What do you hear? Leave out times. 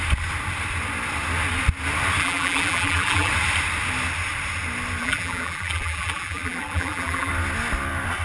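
Yamaha YZ250 two-stroke dirt bike engine under way, the revs rising and falling over and over as the bike is ridden, heard from the rider's helmet.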